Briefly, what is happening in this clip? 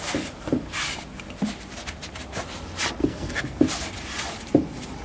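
Bare feet pressing, shuffling and stepping in a thick layer of flour on a rug: irregular soft crunching and scuffing sounds.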